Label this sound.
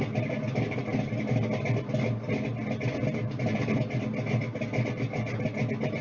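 car engine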